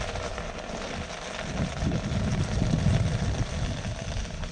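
Wind buffeting the microphone: a steady rushing noise with a low rumble that swells about two to three seconds in.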